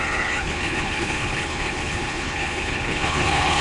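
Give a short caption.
Steady wind rushing over an action camera's microphone in flight under a tandem paraglider.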